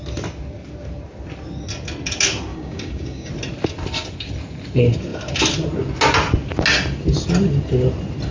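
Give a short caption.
Scattered light metallic clinks and taps as screws and sheet-metal parts of a gas water heater are handled during reassembly.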